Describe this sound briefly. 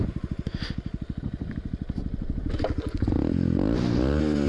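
Honda Grom's small single-cylinder engine running at low revs.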